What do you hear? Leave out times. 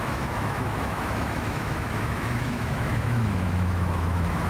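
Steady noise of busy highway traffic, cars and heavy trucks passing.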